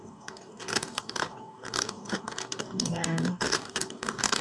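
Plastic packaging pouch crinkling and crackling as it is handled and opened: a rapid, irregular run of small crackles, with one short spoken word about three seconds in.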